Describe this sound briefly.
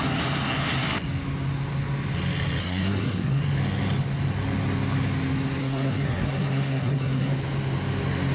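Claas Jaguar self-propelled forage harvester chopping grass and blowing it through its spout into a trailer driven alongside by a tractor: a loud, steady engine drone under a wide rush of noise.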